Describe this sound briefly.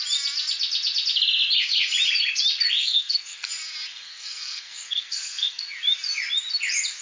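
Songbirds chirping and trilling throughout, many short high notes overlapping.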